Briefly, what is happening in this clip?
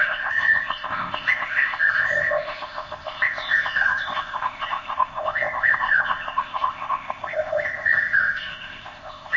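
Chirping, bird-like animal calls.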